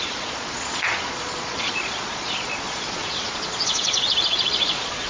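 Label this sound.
bird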